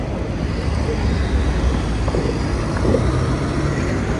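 Town-centre street ambience: motor traffic running past, with voices of people nearby.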